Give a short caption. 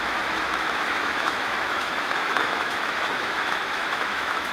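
Steady rain falling on a wet city street, an even hiss with faint scattered ticks of drops.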